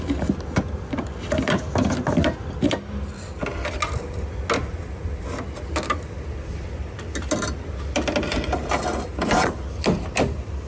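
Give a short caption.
Pry bar being worked between a car radiator's top clip and the AC condenser: irregular clicks, knocks and scrapes of metal and plastic, with a steady low hum underneath.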